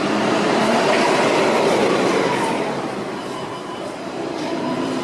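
Izuhakone Railway 7000 series electric train running into a station, with a steady running noise from its wheels on the rails. It is loudest about one to two seconds in, then eases off somewhat.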